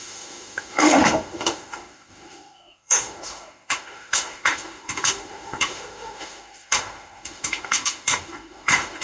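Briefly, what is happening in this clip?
Popcorn kernels popping in hot oil inside an aluminium pressure cooker, each pop a sharp click against the metal.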